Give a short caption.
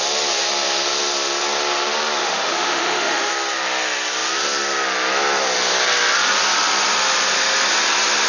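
Supercharged engine of the Intertechno Predator, a VW Beetle-bodied tractor puller, running at full throttle under heavy load as it drags a weight-transfer sled down the track. The engine note wavers up and down throughout.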